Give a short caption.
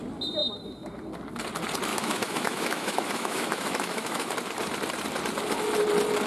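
Arena crowd clapping steadily, a dense even patter of many hands.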